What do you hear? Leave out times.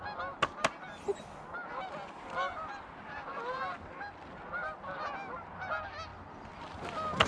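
A flock of geese calling, many overlapping honks on and off, with a few sharp clicks.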